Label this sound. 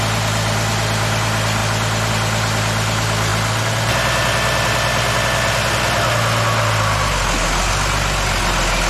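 bulldozer engine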